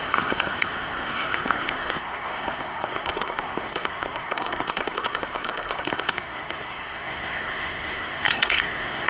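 Typing on a laptop keyboard: quick, irregular key clicks, densest in the middle. Near the end comes a short burst of louder clicks.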